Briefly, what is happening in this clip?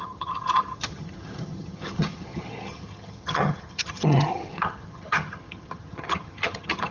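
Metal clinks, taps and knocks of a wrench and shock-absorber mounting hardware as the rear shock's top nut is worked loose.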